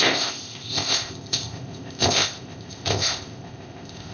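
Kitchen knife slicing red cabbage on a wooden cutting board: about six sharp, irregular knife strikes against the board, then a pause in the last second or so.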